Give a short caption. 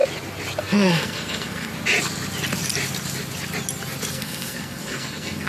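A wolf hybrid and a German Shepherd puppy play-fighting.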